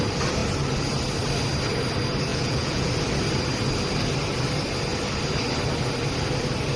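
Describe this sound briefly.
Steady machinery hum with a faint high whine, broken by a few faint sharp clicks.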